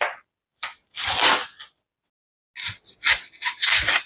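A knife scraping and tearing the dry papery skin off a red onion, as a series of short, rasping scrapes.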